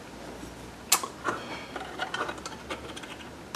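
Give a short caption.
Light clicks and taps of small parts and tools being handled on a workbench, a few scattered strokes.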